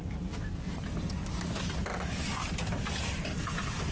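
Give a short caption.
Steady low hum inside a TGV Duplex carriage standing at the platform, with scattered light clicks and knocks.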